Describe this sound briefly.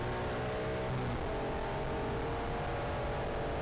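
Acura NSX's V6 engine heard from inside the cabin under hard driving on track, its pitch repeatedly climbing and falling as it accelerates and shifts gears, over heavy wind and road noise.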